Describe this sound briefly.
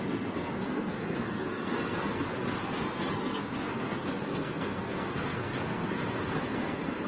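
Freight train of enclosed autorack cars rolling past close by: steel wheels on the rails make a steady, loud rumble throughout.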